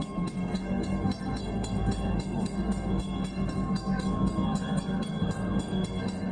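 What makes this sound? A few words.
diesel locomotive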